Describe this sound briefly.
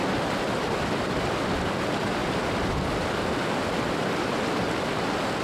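Steady rush of a shallow creek flowing over stones.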